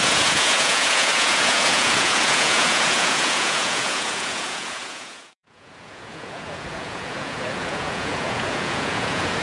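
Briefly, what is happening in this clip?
Creek water rushing over a shallow rocky bed, a steady wash of flowing water.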